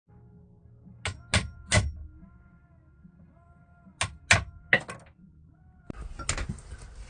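Claw hammer striking a wood chisel driven into a wooden batten: sharp knocks in small groups, three, then four, then two more near the end.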